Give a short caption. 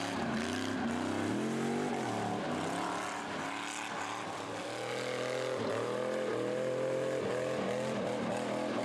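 Engine of a lifted Cadillac Escalade off-road truck revving hard, its pitch climbing and dropping again and again as the driver works the throttle over dirt jumps and through turns.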